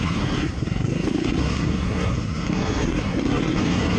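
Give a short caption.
Off-road dirt bike engine revving up and dropping back over and over as the bike is worked up a rocky climb.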